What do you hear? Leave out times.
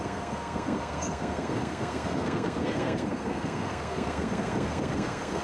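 El Chepe passenger train running along the track: a steady rail rumble with faint, steady wheel-squeal tones and occasional clicks from the wheels and cars.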